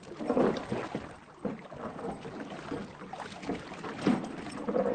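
Sea water splashing and slapping beside a boat's hull, in irregular bursts.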